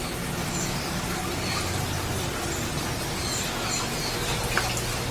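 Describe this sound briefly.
Steady trickle and splash of water running through aquarium tank filtration, over a low steady hum.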